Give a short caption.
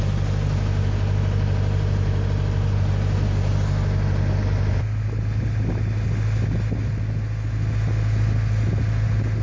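The engine of a small ferry boat running steadily under way, a deep continuous drone.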